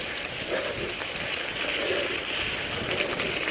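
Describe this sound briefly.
Mountain bike rolling slowly uphill over loose dirt and gravel: a steady crackling rustle.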